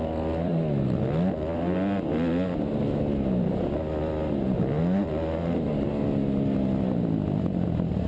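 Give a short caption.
Motocross bike engine heard from onboard, revving up and dropping back again and again as the rider accelerates down straights and shuts off into turns.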